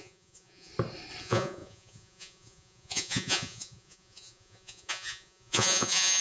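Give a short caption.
Small metal clicks and scrapes as a pin tool is worked into the side of a Master Lock laminated padlock to free its core.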